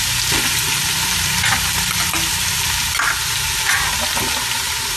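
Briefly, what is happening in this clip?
Grated carrot sizzling in hot sunflower oil in a stainless-steel stockpot, frying steadily. A spoon knocks against the pot a few times.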